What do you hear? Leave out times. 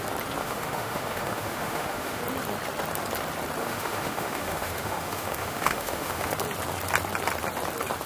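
Hail falling on an asphalt driveway: a steady patter of small hailstones hitting the ground.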